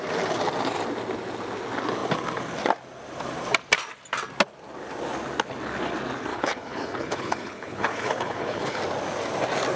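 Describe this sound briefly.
Skateboard wheels rolling on concrete, broken by repeated sharp clacks of ollie pops, landings and the trucks grinding a concrete box ledge.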